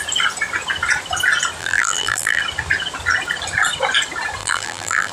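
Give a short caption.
Pre-dawn outdoor ambience among leafy plants: a dense, irregular patter of short chirps and clicks, with a faint repeating trill at times.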